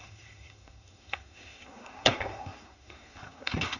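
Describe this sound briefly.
Kydex knife sheath being handled.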